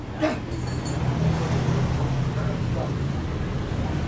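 Low, steady engine rumble of a motor vehicle, building about a second in and holding, with one short sharp sound near the start.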